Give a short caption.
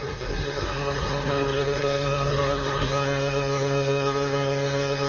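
Small engine of a rat smoker running steadily at a constant speed, pumping fumes into the burrows to flush the rats out.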